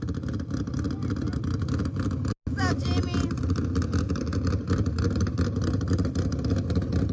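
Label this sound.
car engine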